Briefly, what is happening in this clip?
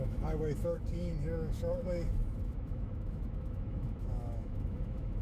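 Steady road and engine noise heard from inside a car cruising at highway speed, a continuous low rumble.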